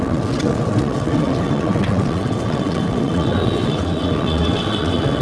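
Eggs frying in melted butter on a flat steel griddle, sizzling steadily over a low background rumble; a thin high whine joins in about halfway through.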